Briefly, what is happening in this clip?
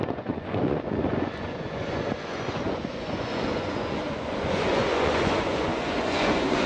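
Boeing 747-400F four-engine jet freighter on final approach, its engines running at approach power as it passes low and flares, with a faint high whine that falls in pitch.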